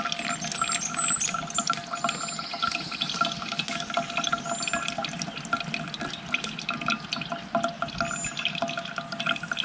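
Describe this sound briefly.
Brewed coffee poured into a stainless steel mesh pour-over filter cone, trickling and dripping through into the bottle below, faintly.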